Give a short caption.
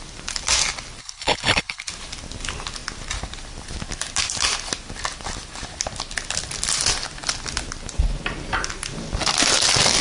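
Plastic wrapping on a Blu-ray case crinkling as it is handled and unwrapped: a few short crackles.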